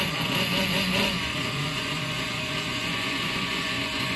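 Hong Nor single-cylinder nitro glow engine of an RC buggy idling steadily on a stand. It has a freshly replaced clutch shoe and new tuning, and it holds its idle without stalling.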